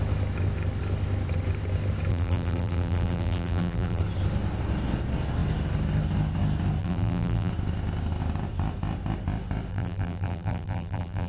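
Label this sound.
rotary engine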